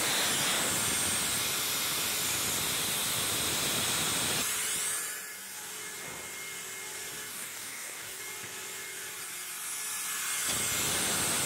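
Rotary screw air compressor running: a loud, steady rush with a strong hiss, dropping in level for about six seconds midway and then coming back.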